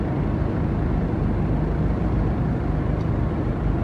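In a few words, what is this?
crow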